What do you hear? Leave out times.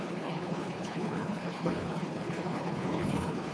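Interior of a TTC Flexity Outlook streetcar rolling slowly.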